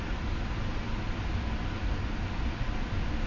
Arboretum Ln, North York, ON, Canada - HVAC in the CTASC Vault
Recorded in the storage vault of the Clara Thomas Archives and Special Collections in the basement of the Scott Library at York University. The only sound is the air ventilation system.
Ontario, Canada